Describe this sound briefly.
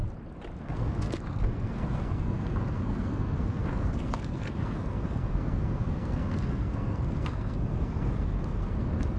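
Wind buffeting the microphone over water, with small splashes and drips from the water around a kayak.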